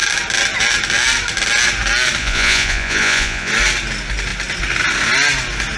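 DRR 50cc youth quad's engine running close under the camera, its pitch rising and falling with the throttle, over a steady hiss. The sound drops off suddenly near the end.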